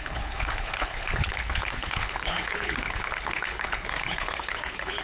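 Crowd applause: many hands clapping, some sharp and close by, with voices in the crowd. It builds up about half a second in and dies away near the end.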